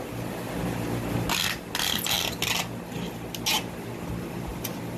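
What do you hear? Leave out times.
Cardboard watermelon boxes being handled.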